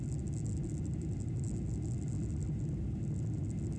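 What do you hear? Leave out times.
Steady cabin roar inside an Emirates Boeing 777-300ER climbing after takeoff: the GE90 engines and rushing air make a heavy, deep noise with a thin high hiss above it.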